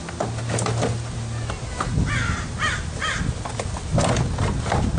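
Plastic door trim panel of a Ford Explorer knocking, scraping and creaking against the metal door as it is hung on its tabs and worked into place. There are a few sharp clicks at first and heavier knocks near the end.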